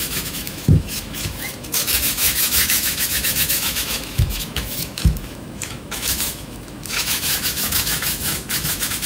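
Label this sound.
rubbing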